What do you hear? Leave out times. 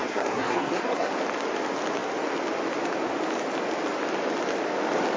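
Rain falling steadily: an even hiss with faint ticks of drops.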